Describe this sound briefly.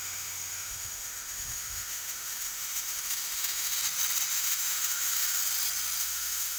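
Battery-powered toy trains running on plastic track.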